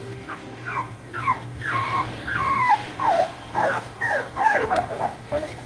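Two-week-old Labrador retriever puppies whimpering: a string of short, high whines, each falling in pitch, about two a second, crowding together near the end.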